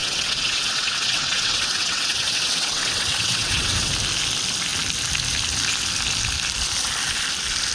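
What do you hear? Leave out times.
Fish fillets and curry paste frying in a small pan over a campfire: a steady sizzle, with an uneven low rumble beneath it.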